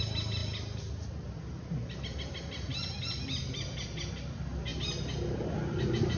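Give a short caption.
Birds chirping in repeated quick runs of short high notes, over a low steady background hum.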